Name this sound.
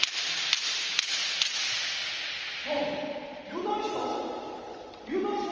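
shinai strikes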